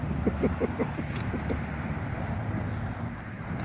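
Steady low rumble of nearby city road traffic, with a few faint short sounds in the first two seconds.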